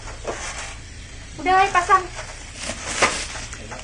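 A short spoken phrase about two seconds in, then a brief rustle of plastic packaging.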